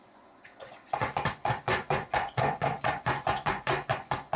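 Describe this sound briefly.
Water sloshing and splashing in a filled bathroom sink as a hand moves a small plastic toy through it.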